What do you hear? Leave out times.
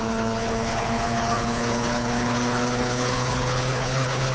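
Saloon race car engine heard from inside the cockpit under racing load.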